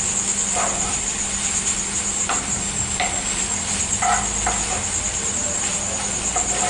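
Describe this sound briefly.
Spatula stirring and scraping thick poha (flattened rice) around a nonstick frying pan, in short irregular scrapes. A steady high-pitched insect-like chirring and a faint low hum run underneath.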